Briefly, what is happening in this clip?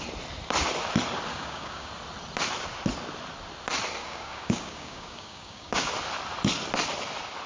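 Shogun 25-shot glittering crossette cake firing.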